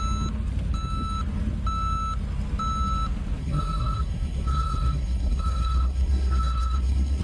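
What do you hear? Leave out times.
Ford F800 truck's 6.1L V8 gas engine running steadily.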